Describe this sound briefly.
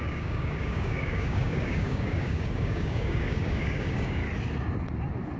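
Amtrak electric passenger train passing close at speed.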